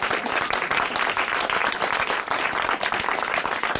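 Audience applauding: many people clapping at once in a dense, steady run of claps.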